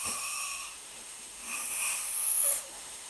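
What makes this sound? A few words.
toddler voice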